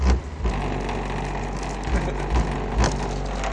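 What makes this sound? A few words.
subwoofer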